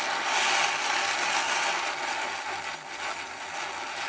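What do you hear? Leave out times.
Oxy-fuel gas-welding torch flame hissing steadily while a radiator heating-pipe joint is welded with filler rod.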